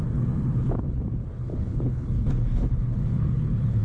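Inside the cabin of a 2004 Honda Accord on the move: a steady low road and engine rumble, with a few faint clicks.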